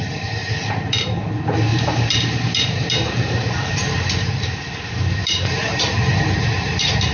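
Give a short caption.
Scattered metallic clicks and clinks of hand tools working on a diesel engine, as a long-handled wrench is pulled round on the cylinder-head bolts, over a steady low hum.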